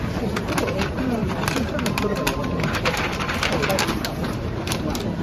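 Wrapping paper crinkling and crackling as it is folded tightly around a gift box, with voices murmuring in the background.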